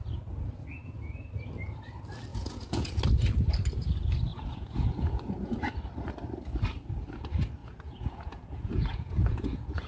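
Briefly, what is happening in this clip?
Low rumble of wind and handling on a handheld microphone during an outdoor dog walk.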